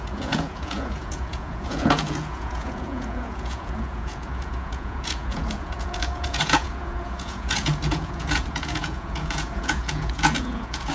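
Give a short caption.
Airedale terrier puppies playing on paving stones: a scatter of sharp clicks and knocks from claws on the slabs and a plastic disc being pawed and pushed, over a steady low rumble.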